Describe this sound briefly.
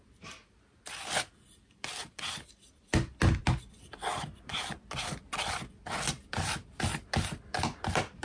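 A palette knife scraping white paint across magazine paper in rapid, repeated short strokes, with a few brief pauses.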